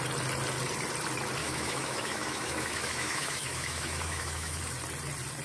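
Pressure-cooked beef in its masala frying in hot oil in a karahi, sizzling with a steady hiss that eases slightly over the seconds.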